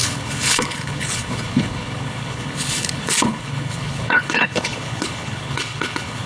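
A cleaver cutting a yellow onion on a wooden chopping board: a handful of sharp, irregularly spaced knocks as the blade strikes through onto the wood.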